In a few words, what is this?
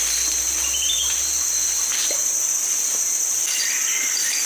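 insects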